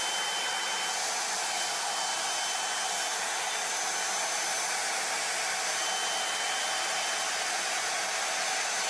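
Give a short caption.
Plavogue one-step hair dryer brush blowing hot air steadily while drying and styling the hair, with a thin high whine that comes and goes over the rush of air. The sound shifts briefly a few times as the brush works through the hair.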